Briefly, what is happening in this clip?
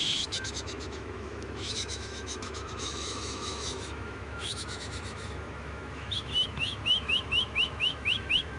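A cockatiel whistling a quick run of about nine short rising chirps.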